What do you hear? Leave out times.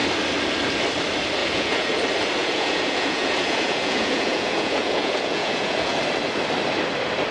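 Union Pacific freight train rolling past.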